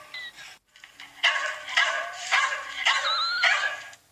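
A dog giving a run of short yelps and whines, about one every half second, some sliding up in pitch.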